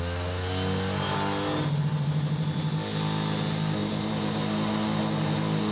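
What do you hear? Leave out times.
Cutaway car starter motor run free on the bench from battery leads.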